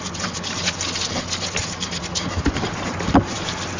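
Dry spice mix shaken from a paper bag, the grains pattering lightly onto raw pork and a wooden cutting board, with paper rustling. A single thump about three seconds in.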